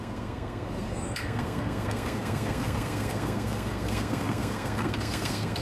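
Soy milk splashing from a ladle into a stainless stockpot of red yeast for about the first half-second. A paddle then stirs the mixture over a steady low rumbling background.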